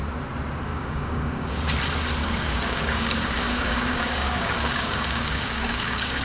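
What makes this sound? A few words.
faucet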